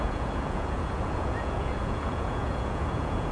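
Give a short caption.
Soviet LV-class steam locomotive LV-0522 approaching slowly, heard from a distance as a steady low rumble with a hiss above it.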